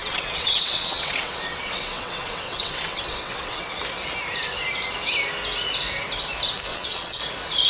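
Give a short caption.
Birds chirping, many quick repeated calls over steady outdoor background noise.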